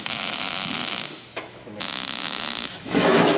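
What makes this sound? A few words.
MIG welder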